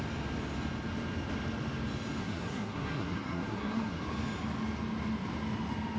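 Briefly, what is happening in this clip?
Empty open-top hopper cars of a freight train rolling past.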